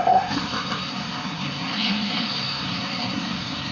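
Steady low rumbling background noise with a faint high whine that slowly falls in pitch in the second half, like a distant engine or a fan running. A brief steady hum sounds during the first half second.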